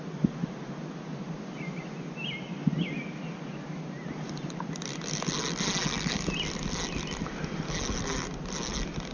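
Outdoor river ambience with short bird chirps now and then and a couple of sharp clicks early on. The loudest part is a stretch of hissing, rustling noise from about four and a half to eight and a half seconds in.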